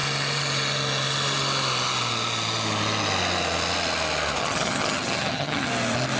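International 1466 pulling tractor's turbocharged 466-cubic-inch diesel running hard under full load on the sled, then winding down about one and a half seconds in as the pull ends. There is a short rev around four and a half seconds in, and a high whine falls in pitch over the second half.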